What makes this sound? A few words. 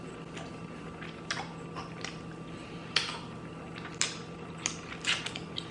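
plastic wrapper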